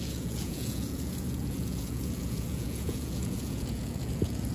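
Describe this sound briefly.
Garden-hose stream spraying onto a rooftop air conditioner's condenser coil and splattering off the fins, a steady rain-like patter as the coil is rinsed clean.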